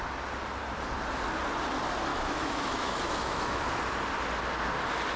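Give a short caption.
City street traffic: a steady wash of road noise.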